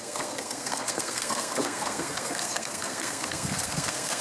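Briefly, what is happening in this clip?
A large-scale garden-railway train rolling past at track level.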